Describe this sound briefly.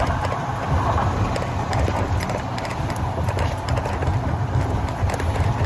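Road noise heard inside a car moving in slow traffic: a steady low rumble with scattered light knocks.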